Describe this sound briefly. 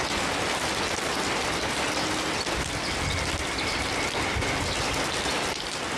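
Steady rain: a dense, even patter of drops with scattered individual ticks.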